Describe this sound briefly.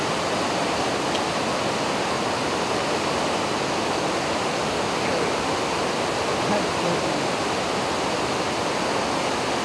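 River water rushing over and around boulders in rapids.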